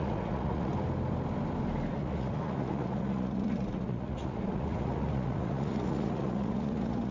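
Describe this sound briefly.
Scania diesel engine of an Ikarus EAG E94 bus heard from inside the passenger cabin while driving, running steadily over road and tyre noise.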